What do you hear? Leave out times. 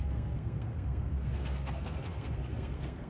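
City street ambience on wet roads.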